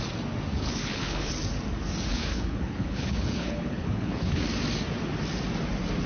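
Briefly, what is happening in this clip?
Steady rushing hiss of foam spraying from a self-service car-wash foam brush as it scrubs the scooter's bodywork.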